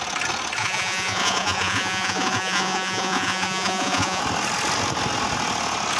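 Ursus 2812 tractor's diesel engine running steadily, in a sound the seller presents as a healthy engine.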